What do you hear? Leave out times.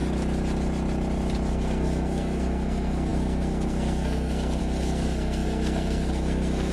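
An engine or motor running at one steady speed, its hum holding the same pitch, with light scratchy rubbing of a detailing brush scrubbing foamed cleaner on a plastic dashboard.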